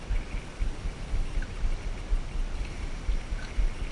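Wind buffeting the microphone in gusts over open sea, with water washing against a drifting boat.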